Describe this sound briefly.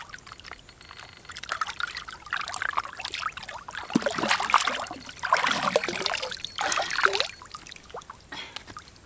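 Stream water splashing and sloshing as a large catfish is rinsed by hand, dipped and swished in the shallows.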